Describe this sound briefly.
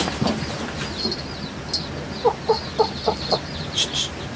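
Chickens clucking in short runs of quick notes, over a steady scatter of high, short peeping chirps.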